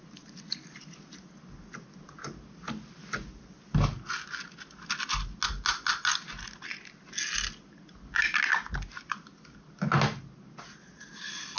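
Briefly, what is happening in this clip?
Hands kneading and stretching slime: repeated short wet squishes, pops and tearing sounds.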